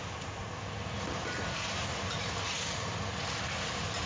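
Chopped tomatoes, chillies and aromatics sizzling and bubbling in oil and a little water in a wok, over a steady low hum, with a few light clicks.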